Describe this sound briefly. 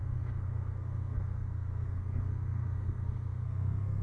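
Steady low rumble of a slow-moving car's engine and tyres on asphalt.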